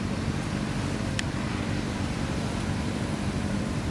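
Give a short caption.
A convoy of cruiser motorcycles riding slowly past in a column, their engines rumbling steadily together.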